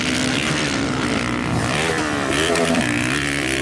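Motocross dirt bike engines revving, the pitch rising and falling several times between about two and three and a half seconds in.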